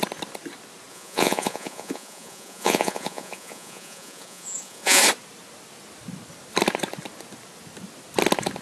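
PAW 1.5cc model diesel engine, muffler off, flicked over by hand about every second and a half. Each flick gives a brief rough run of a few pops that dies away: the engine is flooded with too much fuel. About four and a half seconds in, one short, louder burst of noise is the loudest sound.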